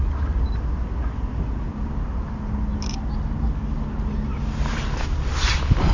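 Outdoor walking ambience: a steady low rumble of wind on the microphone, a short high chirp about two and a half seconds in, and footsteps on a path starting near the end.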